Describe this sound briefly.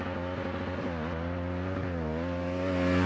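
Yamaha Ténéré 700's 689 cc parallel-twin engine revving hard off-road, its pitch repeatedly rising and falling with throttle and gear changes over several passes, the sound breaking off abruptly between shots.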